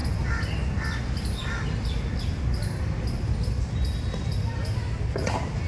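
Badminton racket striking the shuttlecock: two sharp clicks close together about five seconds in. Birds chirp steadily in the trees, with short high calls repeating every half second or so.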